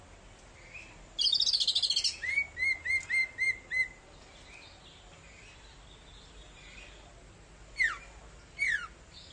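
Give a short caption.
Greater green leafbird (cucak ijo) singing in short bouts.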